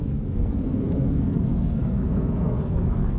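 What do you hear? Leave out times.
Steady low rumble of wind buffeting the microphone, with a few faint small splashes as a chub is released by hand into the stream.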